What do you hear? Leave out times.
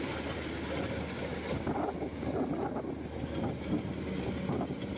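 Thai-built 105 rice combine harvester running as it cuts and threshes rice: steady, dense engine and machinery noise.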